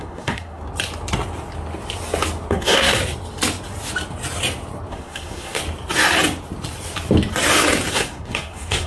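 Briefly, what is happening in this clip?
Adhesive tape pulled off its roll onto a cardboard box in four noisy rips, with the box rubbed and handled in between.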